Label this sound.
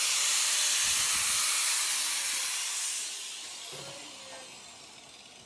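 angle grinder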